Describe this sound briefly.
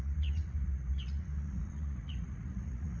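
Outdoor yard ambience: a steady low rumble, like wind on the microphone or distant traffic, under a thin steady high insect drone.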